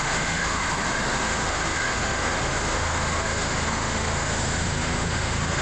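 Rescue helicopter's turbine and rotor running loud and steady as it sets down close by on the snow, easing off slightly toward the end.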